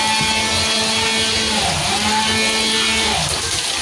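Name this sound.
hand mixing food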